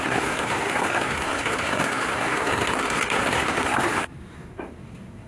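Steady rain falling, a dense hiss with scattered drop taps. It cuts off abruptly about four seconds in to a quiet room with a faint low hum and a couple of soft knocks.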